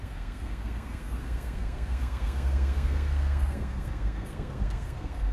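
Busy city street traffic: motor vehicles running with a low rumble, swelling to its loudest about two and a half to three and a half seconds in as one passes close, then easing off.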